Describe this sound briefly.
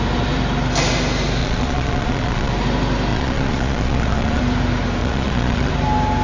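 Forklift running with a steady low hum as it drives up to a pallet.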